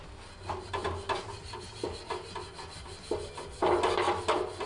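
Green abrasive scouring pad scrubbed back and forth on a copper water pipe, about three strokes a second, getting louder in the last second or so. The pipe is being cleaned bright ready for tin soldering.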